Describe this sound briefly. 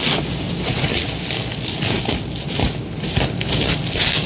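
Packaging crinkling and tearing as it is cut open with a knife.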